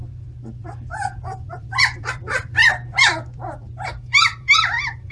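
Very young standard poodle puppies giving a quick run of short, high-pitched squeaky cries, several a second. The cries are faint at first and louder from about two seconds in.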